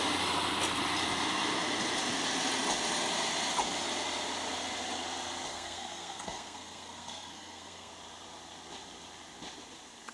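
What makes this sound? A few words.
diesel railcar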